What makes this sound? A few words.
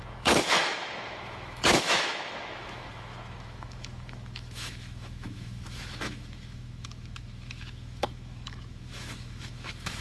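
pistol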